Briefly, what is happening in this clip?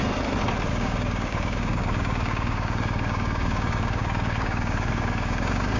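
BMW R 1250 GS Adventure's boxer-twin engine running steadily at low revs.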